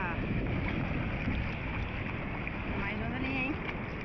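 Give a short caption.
Seawater sloshing and lapping around an action camera held at the surface, with wind on the microphone.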